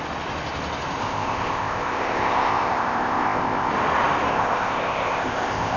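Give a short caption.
Road traffic.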